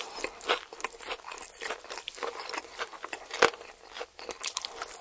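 Close-up eating sounds: a person biting and chewing crunchy food, with irregular crunches and one sharp, louder crack about three and a half seconds in.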